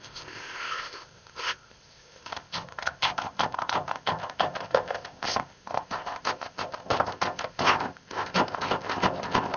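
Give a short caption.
Thin clear plastic being handled, crackling, rubbing and scraping.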